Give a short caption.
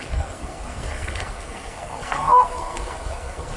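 Canada geese honking.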